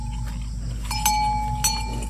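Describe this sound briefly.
A metal cowbell on a cow's neck clanking irregularly as the cow grazes and moves its head, each strike ringing on briefly.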